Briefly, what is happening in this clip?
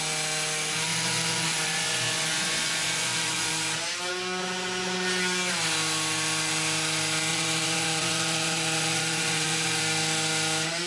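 DIY benchtop CNC machine cutting 5 mm foam-board, its stepper motors whining in a stack of steady tones.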